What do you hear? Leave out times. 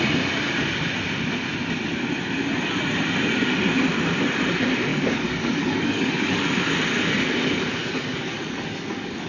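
Electric-hauled passenger train of vintage blue Wagons-Lits coaches rolling slowly past along the platform.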